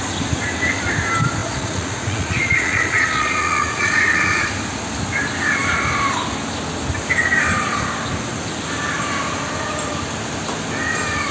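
A bird calling in several short runs of calls, spaced a second or two apart, over a low background rumble.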